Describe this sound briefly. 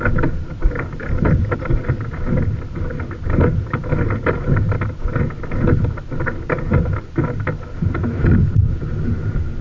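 Plastic kayak being pulled out from under a wooden rack and dragged over the ground, its hull rumbling, bumping and scraping, heard through a camera mounted on the kayak.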